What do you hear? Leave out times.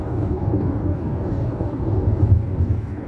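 Steady road noise inside a car cruising on a highway: a low rumble of tyres and engine.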